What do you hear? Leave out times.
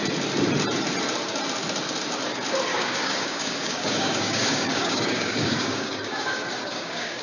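Indistinct voices murmuring in a large reverberant hall.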